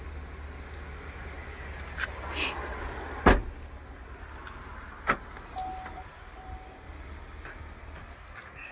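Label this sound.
car liftgate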